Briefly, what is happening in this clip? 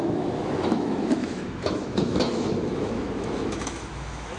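Stunt scooter riding on a concrete skatepark: wheels rumbling over the concrete.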